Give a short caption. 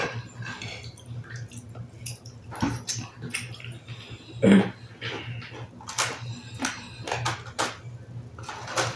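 Table noises of eating and handling bowls: irregular clicks, knocks and short scrapes.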